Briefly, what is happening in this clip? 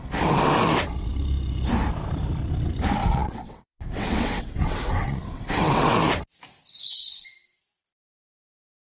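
Tiger roaring and growling.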